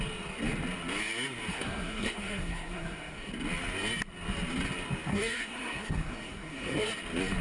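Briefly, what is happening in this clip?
KTM 250 EXC enduro motorcycle engine under way, its pitch rising and falling over and over as the throttle is opened and closed.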